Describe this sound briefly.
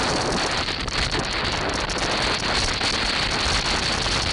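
Loud, steady wind buffeting the microphone with the rumble of a kite buggy's wheels rolling over a sand and shingle beach.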